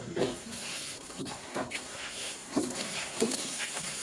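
Room noise of a gathered congregation in the pause after a prayer: a steady hiss with scattered short knocks and brief indistinct voice sounds.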